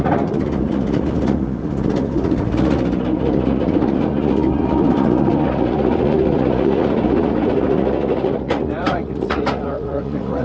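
Roller coaster train being pulled up its chain lift hill: a steady mechanical rattle of the lift chain and train. A few short, sharp sounds come near the end as the train nears the crest.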